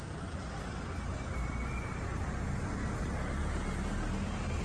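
Steady outdoor street ambience, mostly a low rumble, growing a little louder partway through.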